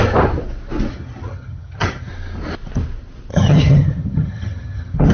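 Cardboard shipping box and packing being handled as a Onewheel GT electric board is lifted out, with a few separate knocks and dull thumps; the loudest come a little before three and a half seconds in and again a little after five.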